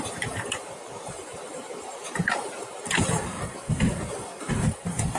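Irregular light clicks and soft knocks, about ten of them, with the sharpest clicks about two seconds in, over a faint steady hiss.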